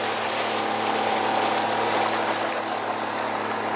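Boat engine running steadily under way, a constant hum over the loud rush of churning wake water.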